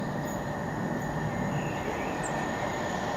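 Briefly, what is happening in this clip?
Songbirds chirping and giving short trills.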